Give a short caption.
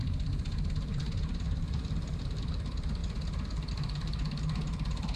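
Farm tractor's engine running steadily as it tows a loaded flatbed trailer.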